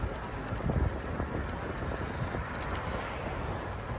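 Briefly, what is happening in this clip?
Wind buffeting the microphone of a camera on a moving electric-assist bicycle, mixed with tyre and road noise.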